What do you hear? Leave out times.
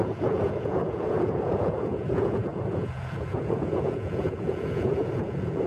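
1997 John Deere 310E backhoe loader's four-cylinder diesel engine running steadily.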